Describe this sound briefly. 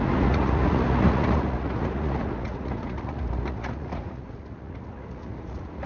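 Rolling thunder.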